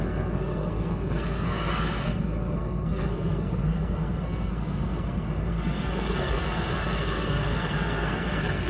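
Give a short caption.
Handheld gas torch flame burning with a steady hissing roar.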